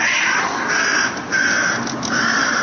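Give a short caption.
A crow cawing, a run of about six short harsh caws, while it harasses cats.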